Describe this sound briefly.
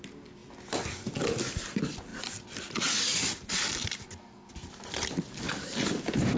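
Cardboard handling: a shipping case being slid up off shrink-wrapped trading-card boxes.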